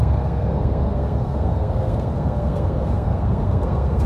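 Steady low rumble of a coach's engine and tyres at highway speed, heard from inside the passenger cabin.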